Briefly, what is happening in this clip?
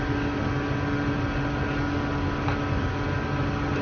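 A steady low hum with a few faint clicks and taps as a plastic bottle of shea butter is handled.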